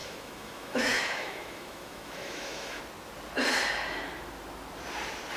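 A woman breathing hard under exertion during weighted glute kickbacks: a forceful exhale with each leg lift, twice, about half a second in and again near three and a half seconds in, with softer inhales between.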